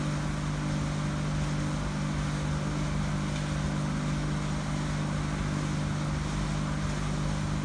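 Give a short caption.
Wood pellet packing line running: its electric motors and conveyors give a steady, loud hum.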